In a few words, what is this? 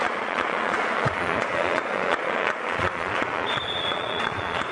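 crowd applause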